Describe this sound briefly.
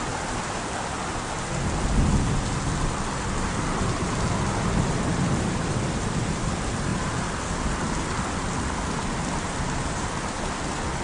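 Steady heavy rain with rolling thunder.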